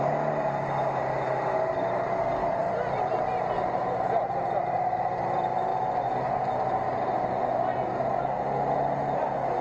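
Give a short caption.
Off-road 4x4 engine revving hard while the vehicle churns through deep mud, its pitch climbing and dropping repeatedly.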